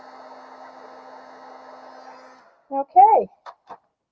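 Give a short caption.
Handheld heat embossing tool blowing hot air with a steady whir and low hum, melting embossing powder on a vellum card panel.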